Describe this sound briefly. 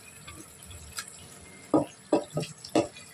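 Irregular clinks and knocks of a utensil against metal cooking pots as parboiled rice is scooped into the biryani pot.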